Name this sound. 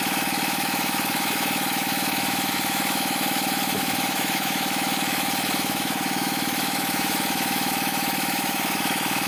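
boat engine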